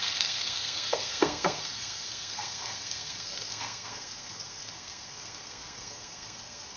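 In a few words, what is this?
frying pan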